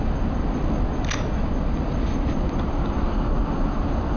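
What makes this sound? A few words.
background noise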